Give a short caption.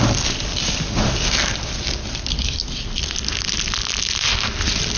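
Balls of crispy, crumbly dry soap being crushed and squeezed in the hands: a dense, irregular crunching and crackling, with a few louder crunches.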